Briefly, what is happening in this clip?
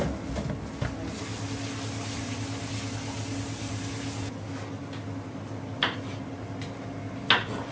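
Kitchen knife cutting vegetables on a plastic cutting board.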